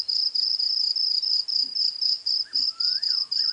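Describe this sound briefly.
Night insects, crickets or katydids, chirping in a loud, steady chorus of fast pulses.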